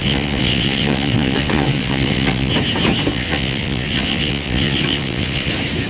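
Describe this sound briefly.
Wood fire burning in a Pomoly Timber titanium tent stove, a steady low rumble with crackling.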